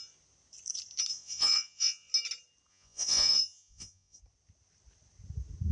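Steel pitching horseshoes clinking and ringing against each other as they are gathered up, a string of sharp metallic clinks with the loudest about three seconds in. A low rumble starts near the end.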